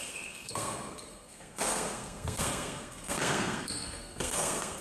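Badminton rally: rackets striking the shuttlecock about once a second, each hit sharp and echoing in the hall, with brief high squeaks of shoes on the court between hits.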